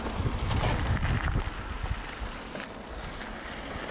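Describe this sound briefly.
Wind buffeting the microphone and knobby tyres rolling over a dirt trail as a mountain bike rides downhill.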